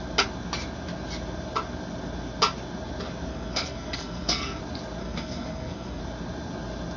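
Eating utensils clinking and scraping against metal plates during a meal: irregular sharp clicks, a few at a time, over a steady room hum.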